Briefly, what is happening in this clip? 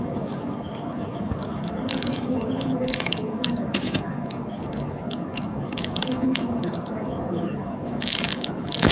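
Block of gym chalk being squeezed, broken and crumbled between fingers.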